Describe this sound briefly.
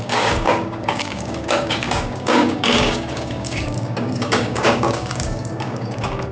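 Blue packing tape being peeled off the plastic housing of an HP DeskJet Ink Advantage 4178 printer and a cardboard packing insert pulled from its front opening: irregular crackling, rustling and sharp plastic clicks.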